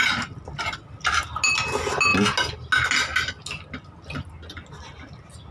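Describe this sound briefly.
Fork and spoon clinking and scraping against a plate during a meal, in irregular clusters of short clicks with a few brief rings.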